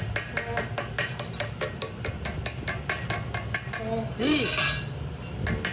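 Rapid, uneven metallic clinking, several strikes a second with a short ring: a steel tool working against the steel axle housing and hub. The clinking stops about three and a half seconds in, a brief hiss follows, and it starts again near the end.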